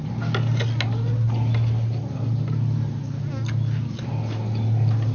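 Wooden chopsticks and a metal spoon clicking against a ceramic soup bowl in a few scattered sharp ticks, over a steady low hum.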